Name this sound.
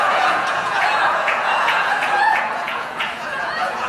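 audience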